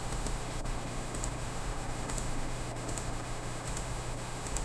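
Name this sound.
computer mouse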